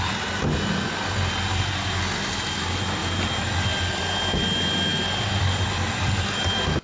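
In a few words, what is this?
vacuum cleaner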